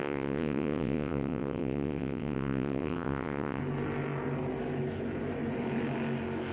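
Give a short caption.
Offshore superboat racing engines running at speed: a loud, steady drone of several level engine tones.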